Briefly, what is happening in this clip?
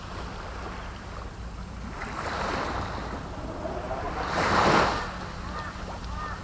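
Small waves breaking and washing up a sandy, pebble-strewn shore.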